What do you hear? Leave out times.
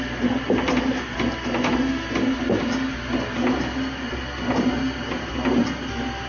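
Wooden spatula stirring a thick mash of barley, lentils and rice in a metal pot, scraping and knocking against the pot with each stroke.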